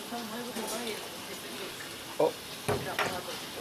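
Background of a working restaurant kitchen: faint voices murmuring, a few sharp clicks about three seconds in.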